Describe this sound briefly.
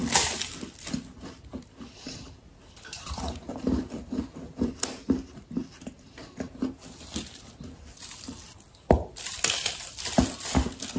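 A person biting and chewing dry, sandy halva clay. The crunching comes in clusters of quick crackles, with short pauses between mouthfuls.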